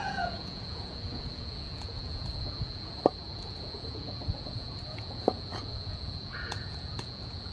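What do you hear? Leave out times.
Cleaver chopping through green tomatoes onto a wooden cutting board.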